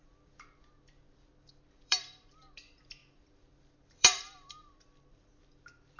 Sound effects > Objects / House appliances
Small saucepan with water
The sound a saucepan with a bit of water makes after being hit and swished around. Good to create sci-fi effects. Recorded with the integrated microphones on a Zoom H5, stereo settings.
h5, water, sci-fi